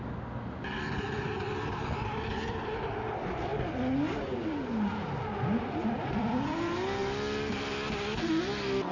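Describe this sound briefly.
Drift cars sliding through a corner, their engines revving hard and dropping back again and again as the throttle is worked, over tyre screech.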